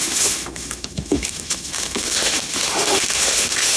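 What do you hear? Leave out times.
Clear plastic shrink wrap being torn and peeled off a cardboard iPad Pro box, with scattered taps and scrapes of hands handling the box.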